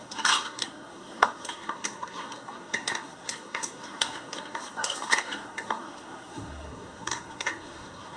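Pliers clinking against a steel nut and bolt as the nut is tightened, in irregular small metallic clicks.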